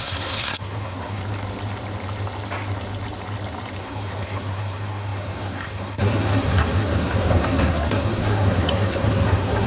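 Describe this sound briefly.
Chips in hot oil in a stainless steel saucepan, deep-frying.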